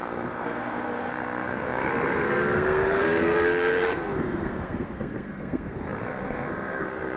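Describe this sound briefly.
Honda Sonic 125 motorcycle with a swapped-in 150cc engine, revving hard at speed.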